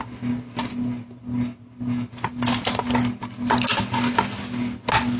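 Light clicks and small metallic rattles from handling a rifle and its sling hardware, sharpest about two and a half, four and five seconds in, over a faint low hum.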